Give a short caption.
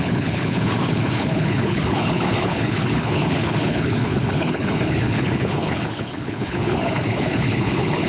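KAI diesel locomotive and passenger train approaching and passing close by. The rumble builds steadily.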